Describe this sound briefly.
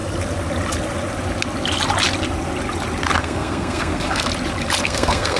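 Shallow water splashing and trickling as a woven bamboo tray of vegetables and small crabs is dipped and rinsed by hand.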